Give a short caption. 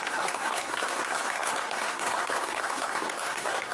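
A small audience clapping, a dense, steady spread of many hand claps.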